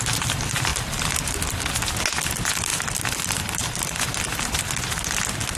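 Wood campfire crackling, a steady stream of small snaps and pops, with one louder sharp pop a little over two seconds in.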